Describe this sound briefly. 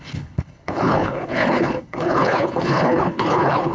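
Close-miked food sounds.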